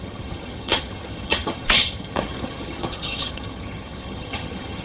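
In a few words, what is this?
handling noise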